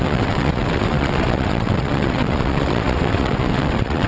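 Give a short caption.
Steady rush of air streaming over a glider's canopy and fuselage in flight, heard inside the cockpit.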